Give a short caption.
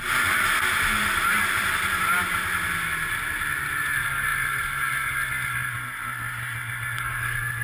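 Ski-Doo snowmobile engine running hard, its revs rising and falling as the sled races across snow.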